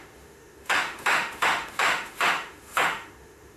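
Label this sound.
taps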